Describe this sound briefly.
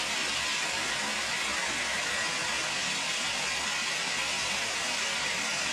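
Oxy-fuel cutting torch cutting through steel plate: a softer hiss of the preheat flame.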